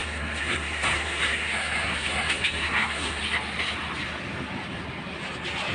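Fire engine running with a steady low drone under a noisy hiss; the drone drops away about three and a half seconds in.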